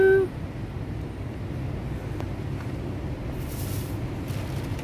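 Steady low rumble of street traffic, with a brief hiss about four seconds in. A short, drawn-out high call rises and holds for about half a second right at the start.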